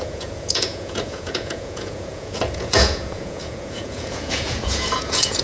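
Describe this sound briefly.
Needle-nose pliers and small metal tools clicking and tapping against the rocker arms of a Honda GXC160 engine during a valve-clearance adjustment.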